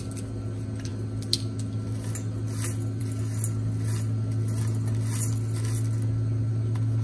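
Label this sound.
macaw beak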